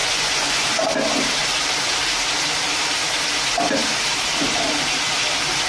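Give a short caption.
Diced pork and pork liver frying in a metal wok with a steady sizzle.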